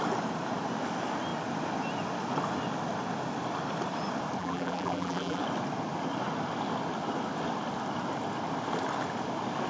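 Steady rush of white water tumbling over the rocks of a small waterfall.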